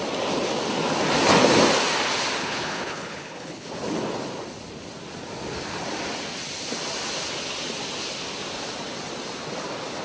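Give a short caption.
Ocean surf: waves washing in and breaking.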